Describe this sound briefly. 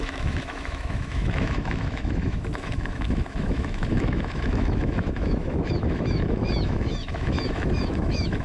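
Steady wind buffeting the microphone of a rider on the move, a dense low rumble with no clear engine note.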